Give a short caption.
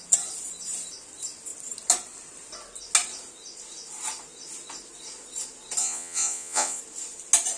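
A steel spoon knocking and scraping against a non-stick kadhai as dry vermicelli is stirred and roasted in ghee on a low flame.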